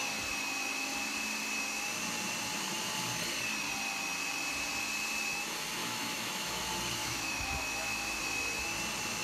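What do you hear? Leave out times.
G-Tech AirRam 2 cordless upright vacuum cleaner running on a thick-pile carpet.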